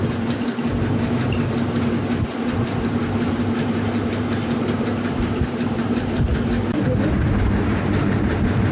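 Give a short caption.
Electric hair clipper running with a steady buzz while cutting short hair at the back of the neck.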